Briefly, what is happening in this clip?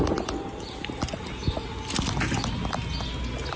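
Outdoor park sound.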